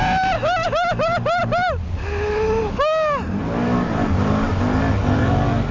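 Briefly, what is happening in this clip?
ATV engine running hard under throttle while driving through water in a corrugated metal culvert.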